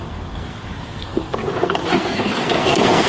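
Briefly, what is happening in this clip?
Dry reed stems rustling and crackling against a canoe's hull and bow as it pushes into a reed bed, with many sharp snaps.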